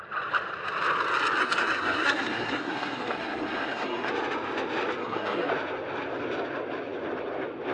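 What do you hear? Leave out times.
Canadair NF-5 jet fighter's twin General Electric J85 turbojets in a fly-past.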